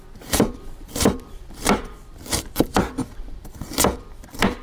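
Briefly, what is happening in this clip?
Knife chopping on a cutting board.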